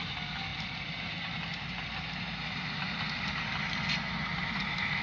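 Sound-equipped HO scale model diesel locomotive running, its speaker giving a steady diesel engine drone, with a few faint clicks.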